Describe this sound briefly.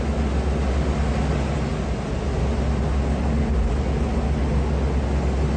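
Steady low rumble of wind and ocean surf, heaviest in the deep bass and unchanging throughout.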